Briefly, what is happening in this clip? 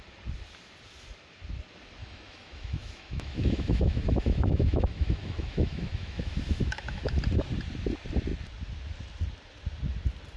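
Wind buffeting the microphone in irregular low rumbling gusts.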